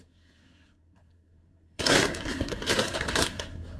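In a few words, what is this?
cat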